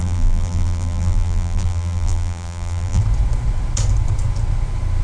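Keystrokes on a computer keyboard as a name is typed in, scattered light clicks with one sharper click about three and a half seconds in, over a low steady hum.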